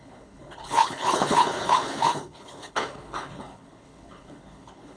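Sewing machine stitching in a short run of about a second and a half, with an even beat about three times a second, top-stitching along a curved patch-work seam. A sharp click follows about halfway through.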